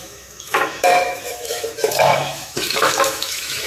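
Hand mixing shark pieces into a thick masala marinade in a stainless steel bowl: a quiet start, then from about a second in a run of irregular knocks and clinks from the bowl, some ringing briefly.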